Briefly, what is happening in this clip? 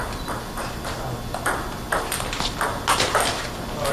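Table tennis rally: the ball clicks sharply off paddles and the table in a quick back-and-forth.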